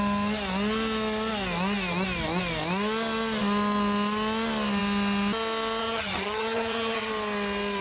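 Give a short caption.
Chainsaw engine running at high revs while cutting wood.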